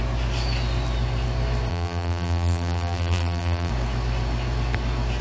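Gemilai 3005G espresso machine's pump humming steadily during an espresso extraction. The hum cuts off near the end.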